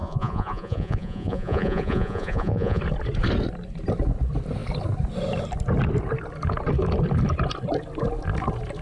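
Scuba diver breathing through a regulator underwater: irregular bubbling and gurgling of exhaled air with rushing water noise, heard through the camera's underwater housing, with a brief lull about three seconds in.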